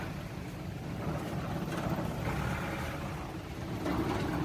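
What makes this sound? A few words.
truck engine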